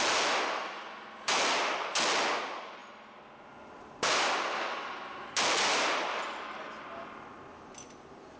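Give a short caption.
Handgun shots fired at an indoor shooting range: about nine single shots at an uneven pace.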